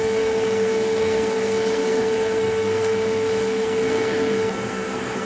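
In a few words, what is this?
electrical hum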